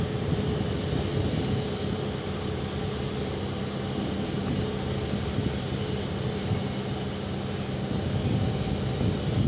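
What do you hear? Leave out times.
Mobile boat hoist's engine running steadily as it lowers a fishing boat in its lifting slings, a constant low drone.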